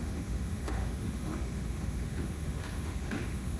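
A few separate light clicks and knocks from someone walking up to and handling a wheeled plywood exhibit cabinet, over a steady low hum.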